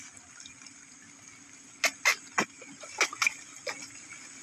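A quick run of about nine sharp water plops and small splashes at the surface, starting about halfway through, as a common carp takes food at a hand held in shallow water.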